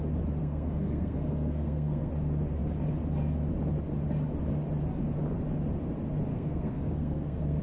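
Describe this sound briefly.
Diesel generator of the train's power car running at a steady speed: a loud, even low drone with a constant hum and no wheel clatter.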